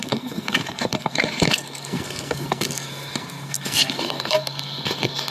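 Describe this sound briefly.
Handling noise from the camera being turned on its tree-stand mount.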